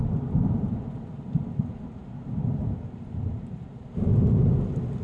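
Rolling thunder rumbling over steady rain, swelling again about four seconds in.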